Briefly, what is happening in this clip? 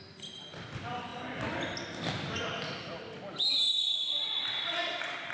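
Basketball game in a gym hall: players' voices and the ball bouncing on the hardwood floor.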